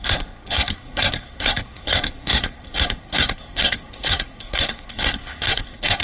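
KWA H&K G36C airsoft electric rifle with a metal gearbox firing on semi-auto: a steady run of single shots, about two a second.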